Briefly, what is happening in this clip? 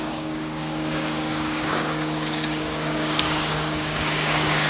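A steady engine hum passing by, its pitch sliding slowly downward.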